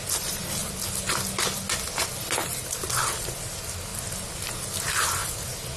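A plastic spoon stirring thick, wet lobster-and-rice nugget dough in a bowl: soft squelching with several sharp clicks of the spoon against the bowl, the loudest about two and a half seconds in.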